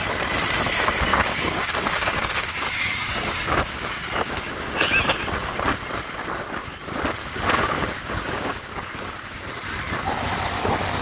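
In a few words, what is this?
motorcycle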